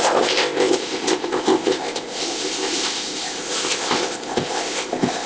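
A large diamond-painting canvas with its plastic cover film being rolled up by hand: irregular rustling and crinkling, with small scuffs and clicks throughout.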